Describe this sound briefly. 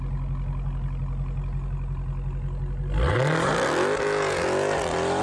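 Dodge Charger SRT Hellcat's supercharged V8 idling with a deep, steady rumble.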